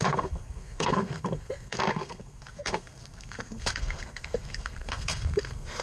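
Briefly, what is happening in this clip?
A blunt homemade cast-aluminium sword hacking at a watermelon in repeated hard blows.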